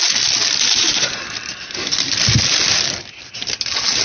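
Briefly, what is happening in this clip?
Bubble wrap and a plastic bag crinkling and rustling as they are handled and pulled open, on and off with a few short pauses.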